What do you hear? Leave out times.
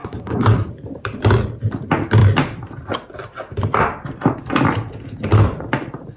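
Steel-cased .380 ACP cartridges being handled and set down one at a time into a plastic cartridge tray and onto a wooden tabletop.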